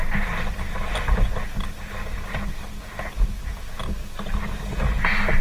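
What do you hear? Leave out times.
Kayak on the water with water splashing and sloshing against the hull and paddle over a low wind rumble.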